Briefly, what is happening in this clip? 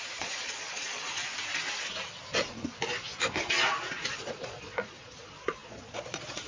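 Giant water bugs and red chilies deep-frying in hot oil in a wok.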